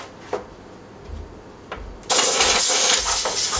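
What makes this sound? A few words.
air blow gun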